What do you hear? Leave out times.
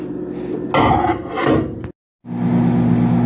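Hamilton Beach microwave oven running with a steady hum.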